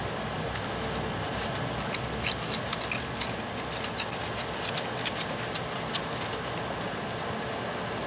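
Steady whir of the 3D printer's cooling fans, with scattered light clicks and ticks as the plastic filament is threaded into the extruder inlet.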